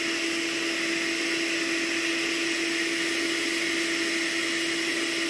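Hoover OnePWR Spotless Go cordless portable carpet and upholstery cleaner running steadily, its suction motor giving a constant hum with one steady tone and a hiss above it. The machine is quiet for a carpet cleaner.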